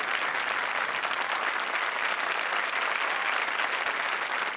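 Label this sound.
audience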